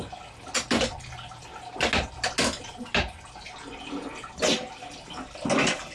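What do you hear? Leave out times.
Hand-operated ratchet basket wine press being worked.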